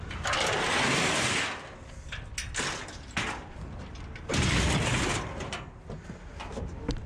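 Metal medical-bed frame being shifted by hand among junk in a dumpster, scraping and clanking: two long grating scrapes, one early and one about halfway through, with scattered knocks between.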